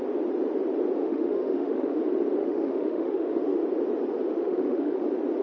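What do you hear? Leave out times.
A gentle fan's steady rush of air, even and unchanging throughout, deep rather than hissy.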